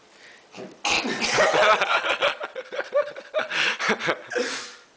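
Laughter: a burst of chuckling that starts about a second in and dies away near the end.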